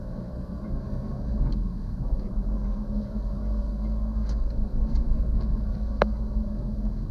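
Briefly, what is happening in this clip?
Car driving, heard from inside the cabin.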